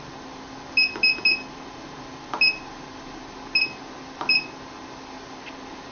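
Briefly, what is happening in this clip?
RuiDa laser controller keypad beeping as its buttons are pressed: about a dozen short high beeps at uneven intervals. A steady low hum runs underneath.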